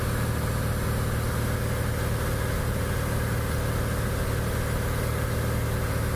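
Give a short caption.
Cessna 172's piston engine and propeller running steadily in cruise flight, heard from inside the cabin as an unchanging low drone with hiss over it.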